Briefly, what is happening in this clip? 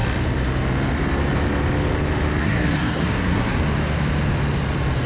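Motorcycle engine running hard through a series of bends, its pitch repeatedly rising as it revs up and falling as it comes off the throttle, over a heavy rush of wind and road noise.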